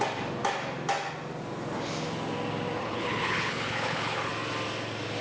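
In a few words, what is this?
factory machinery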